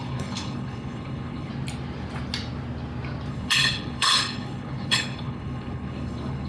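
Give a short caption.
Fork clinking and scraping on a plate during a meal.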